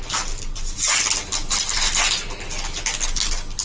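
Foil Pokémon booster pack wrapper crinkling and rustling as it is torn open by hand, in irregular crackles, the loudest about a second in.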